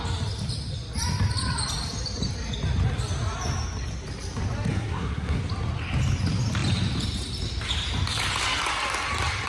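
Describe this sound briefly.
Basketball bouncing on a hardwood gym floor during a game, under shouting from players and spectators that echoes in the gym.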